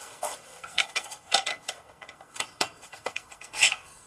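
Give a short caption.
Pliers clinking against the steel tachometer drive bushing and the aluminium Yamaha XS650 engine side cover as the bushing is worked out of its bore.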